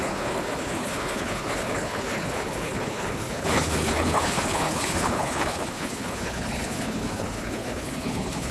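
Handheld gas torch hissing steadily over a hot griddle, with food sizzling. About three and a half seconds in, a flare of flame makes a louder, deeper whoosh for a couple of seconds, with a few sharp metal clicks from a spatula on the griddle.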